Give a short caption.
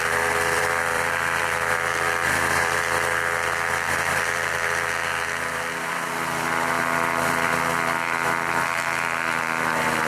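Rotax 912iS Sport fuel-injected flat-four aircraft engine running at low rpm on the ground, propeller turning.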